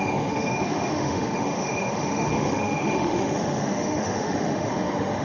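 100-ton hydraulic rubber moulding press running, its hydraulic power unit giving a steady mechanical hum with a faint high whine that comes and goes.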